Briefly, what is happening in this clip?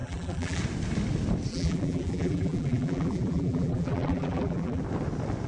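Wind buffeting the microphone of a skier moving downhill, a steady rushing noise, with skis hissing and scraping over packed snow.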